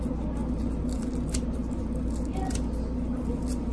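Kitchen scissors snipping fresh mint leaves, a few sharp short snips spaced about a second apart.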